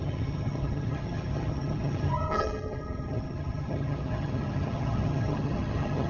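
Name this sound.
train horn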